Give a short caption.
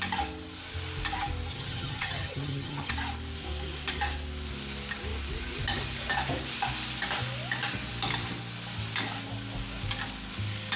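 Sliced pork and bell peppers sizzling in a stainless steel wok while a metal spatula stirs and tosses them, scraping and clinking against the pan again and again.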